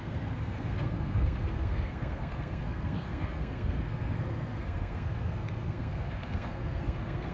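Kintetsu 1400-series electric train running, heard from inside the front cab as it pulls away from a station: a steady low rumble of wheels and running gear, with a sharp click about five and a half seconds in.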